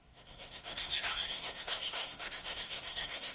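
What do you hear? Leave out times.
Point of a small pair of scissors being sharpened by hand on an abrasive sharpening stick.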